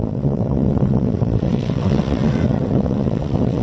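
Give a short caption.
Wind buffeting the microphone over a steady rush of surf.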